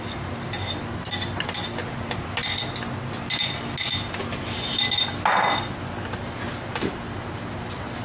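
A kitchen utensil clinking and scraping against a bowl and a pan while egg is added to spaghetti and tossed: about a dozen short, ringing clinks, then one louder, longer scrape a little past halfway.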